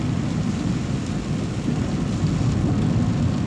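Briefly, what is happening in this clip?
Steady low drone of a moving vehicle's engine and tyres on a wet road, heard from inside the cabin, with rain.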